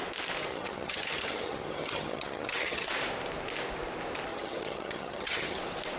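Simpex VCT-691RM tripod being unfolded by hand: legs spread and extended, with a sharp click or clack from the flip-lock leg clamps and sections about once a second and faint sliding and rattling between.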